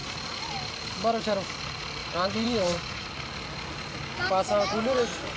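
Short bursts of voices inside a crowded bus, over the steady sound of the bus's engine idling.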